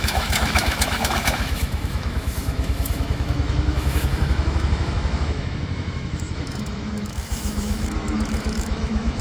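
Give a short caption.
A steady low engine hum made of fast, even pulses.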